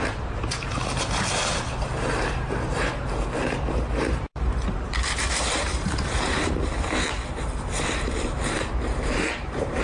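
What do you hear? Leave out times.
Crunching and scraping bites of packed shaved ice, close to the microphone: a dense, continuous run of crisp crackling crunches.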